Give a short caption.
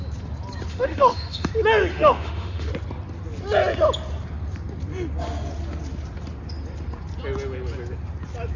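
Tennis balls struck by racquets and bouncing on a hard court.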